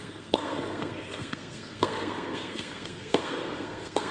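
Low murmur of a hall full of people, broken by four sharp knocks or taps at uneven intervals.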